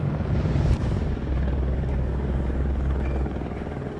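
Helicopter flying overhead, its rotor and engine making a steady low drone, with a single sharp click about a second in.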